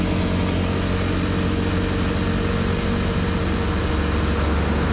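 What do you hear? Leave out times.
Single-cylinder engine of a TVS Apache 200 motorcycle running steadily at cruising speed, mixed with road and wind noise.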